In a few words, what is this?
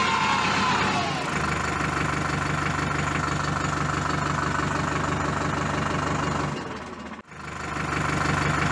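engine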